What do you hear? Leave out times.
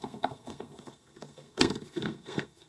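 Plastic slime containers and their clear plastic wrapping handled on a tabletop.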